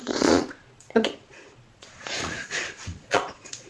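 A person making a string of throat-clearing and straining mouth noises in short, separate bursts.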